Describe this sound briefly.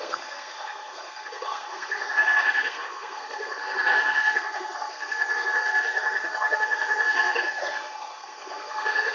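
Milling cutter roughing out a steel press brake die on a planer mill, with a hiss of coolant mist spraying at the cut. A steady high ringing tone from the cut rises and falls in loudness several times.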